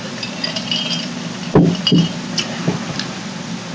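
Ice clinking faintly in a glass jar mug of cocktail, then the mug set down on a wooden bar top with two quick knocks about two seconds in and a lighter tap soon after.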